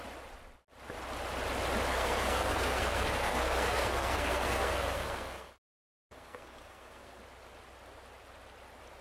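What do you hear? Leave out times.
Rushing water of a shallow braided river, a steady hiss that swells slowly and fades away.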